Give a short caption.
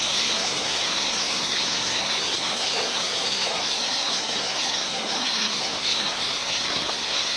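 Muddy storm runoff rushing down a paved street, with rain falling, as a steady rush of water.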